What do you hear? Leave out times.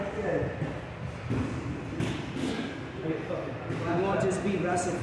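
Grappling on gym mats: a few sharp thuds of bodies hitting the mat.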